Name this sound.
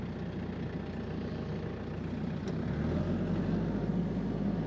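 tractor engine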